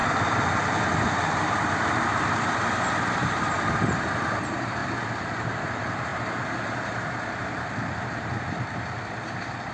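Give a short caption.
SM42-1309 diesel shunting locomotive (6Dg modernisation) running light at low speed past the listener, its diesel engine steady.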